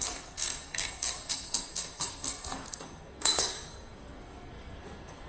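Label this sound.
ratchet wrench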